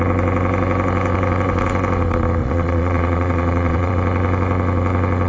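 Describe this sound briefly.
Twin-turbo 2018 Mustang GT's built 5.0 Coyote V8 cold-started.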